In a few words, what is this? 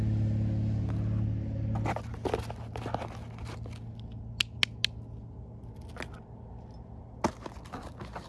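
packaging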